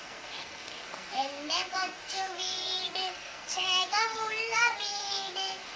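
A young girl singing solo without accompaniment, in long held notes; she starts about a second in.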